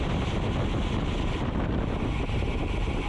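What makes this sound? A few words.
wind noise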